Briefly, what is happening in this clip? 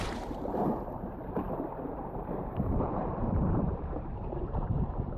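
Small waves washing and splashing against jetty rocks, with wind on the microphone.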